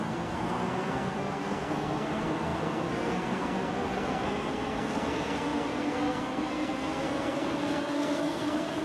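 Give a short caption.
RER A MS61 electric train pulling out of an underground station.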